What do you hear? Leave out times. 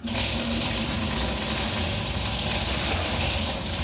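Water poured from a plastic bottle gushing and splashing into a mop bucket.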